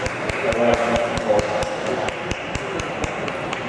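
Spectators clapping and cheering after a badminton rally ends, with one nearby pair of hands clapping sharply and steadily about four or five times a second over crowd voices; the clapping stops near the end.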